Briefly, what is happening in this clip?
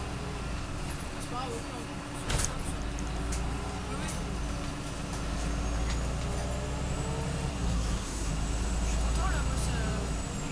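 Interior of an Irisbus Citelis Line city bus on the move.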